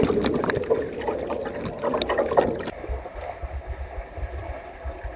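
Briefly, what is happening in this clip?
Pool water heard through a submerged camera.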